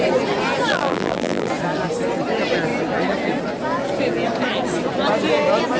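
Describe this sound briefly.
Crowd chatter: many people talking at once in overlapping conversation.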